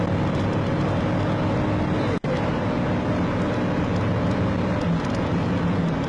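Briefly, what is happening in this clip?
Steady vehicle engine drone and road noise, loud and unbroken, picked up by a dash cam.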